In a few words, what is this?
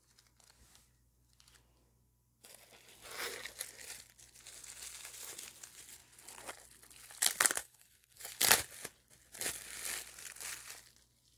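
bubble wrap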